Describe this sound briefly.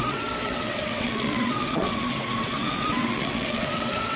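Delta 3D printer running a print: the stepper motors whine in a pitch that rises and falls over and over as the print head sweeps its curves, over a steady hum.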